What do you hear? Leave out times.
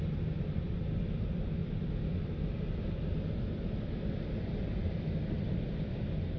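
Steady rush of airflow in the cockpit of an L-23 Blaník glider in flight, an even noise that stays heaviest in the low range.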